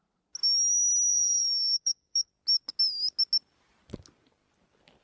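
Hazel grouse decoy whistle blown close by: one long, high, thin whistle lasting over a second, then a string of five or six short notes with a wavering trill among them, copying the hazel grouse's call. A single dull thump follows about four seconds in.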